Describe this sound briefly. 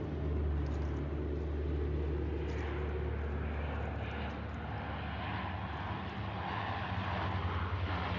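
Propeller engines of an amphibious water bomber droning steadily.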